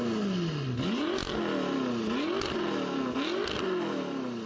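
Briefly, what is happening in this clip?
Twin-turbo V8 of a tuned BMW M5 F10 with Akrapovic exhaust, revved hard while standing: about seven blips, each climbing quickly and falling away more slowly, with sharp exhaust cracks near several of the peaks.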